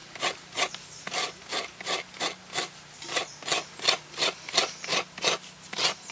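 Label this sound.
coconut scraper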